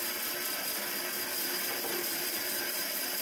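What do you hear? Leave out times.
Bandsaw running and cutting lengthwise through a bark-covered log, a continuous high hiss of the blade in the wood over the motor's hum.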